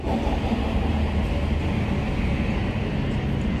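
Steady outdoor city traffic rumble with a low drone and no distinct events.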